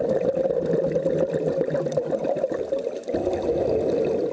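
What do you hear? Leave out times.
A scuba diver breathing through a regulator underwater.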